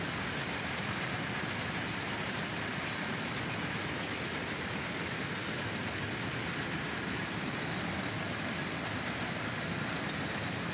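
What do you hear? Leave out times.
Jute mill machinery running steadily: the roll-forming machine winding jute sliver into a large roll, with the mill's other processing machines running around it, making a loud, even mechanical noise.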